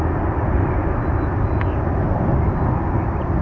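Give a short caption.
Boeing 777 airliner landing: a loud, steady rumble of its jet engines mixed with wind buffeting the microphone.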